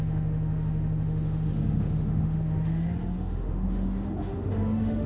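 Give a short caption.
Cummins B6.7 diesel engine of an El Dorado E-Z Rider II BRT bus, heard from inside the passenger cabin, idling steadily.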